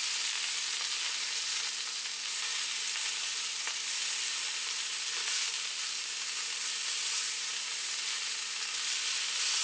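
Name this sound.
frying food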